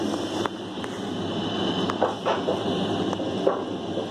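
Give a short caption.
Schiffer multi-disc sawmill machine running without load, its 30 hp motor, roller-chain drives and feed rollers giving a steady mechanical hum.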